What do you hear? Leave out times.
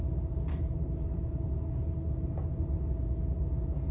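Steady low hum with a faint even tone running through it.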